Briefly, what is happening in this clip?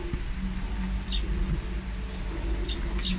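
Young small songbirds calling faintly through window glass: a series of thin, very high, slightly falling notes.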